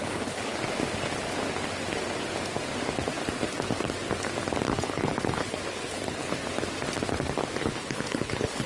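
Heavy rain falling steadily, a dense even hiss on the wet road and foliage, broken by scattered louder taps of close drops that bunch together about four and a half seconds in and again near the end.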